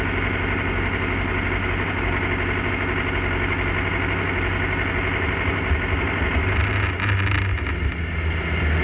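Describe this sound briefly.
Motorcycle engine running at a steady low note.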